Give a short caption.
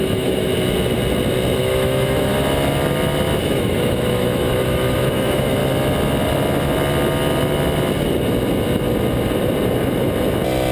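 Kawasaki KLX250SF single-cylinder four-stroke engine running through a Muzzy aftermarket exhaust while riding, its note rising and falling with the throttle and gear changes.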